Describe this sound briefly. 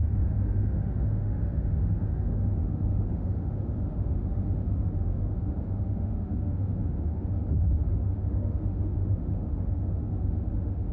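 Moving car's road and engine noise.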